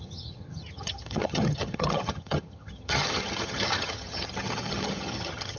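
A few sharp knocks and clunks, then from about three seconds in, soil pouring steadily from a bag into a half whiskey barrel planter with an even rushing hiss.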